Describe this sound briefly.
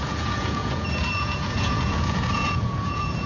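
Self-propelled robot pallet wrapping machine running as it circles a pallet: a steady motor whine over a low rumble.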